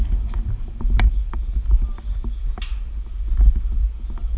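Wind buffeting the microphone with a steady low rumble, over scattered light clicks and knocks of hands gripping and moving along rusty steel bars. A brief high squeal falls away about two and a half seconds in.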